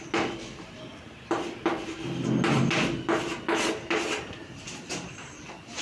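Chalk writing on a blackboard: a series of about ten short, sharp taps and scratchy strokes at uneven intervals, fairly faint.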